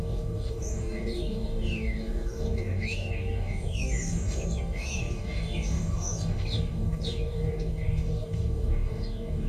Recorded with a pair of DPA 4060s into a Marantz PMD661
Tarragona, Spain, 23 October